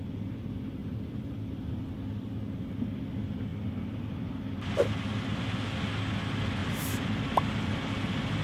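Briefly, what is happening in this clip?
Case IH Axial-Flow combine harvester running while it cuts rye: a steady low engine and threshing drone that slowly grows louder.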